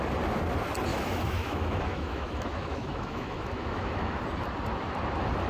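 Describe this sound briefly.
Steady road traffic noise from passing cars.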